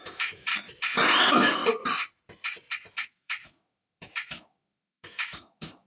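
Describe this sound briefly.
Beatboxing: sparse, irregular hi-hat-like ticks and clicks made with the mouth.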